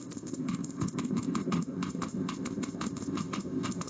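Rapid, irregular clicking of a computer mouse, faint, over the steady hum of a PC's residual fan noise.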